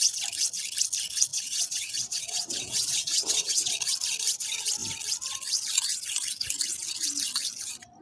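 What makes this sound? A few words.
knife sharpening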